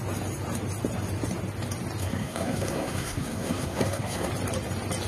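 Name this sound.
whisk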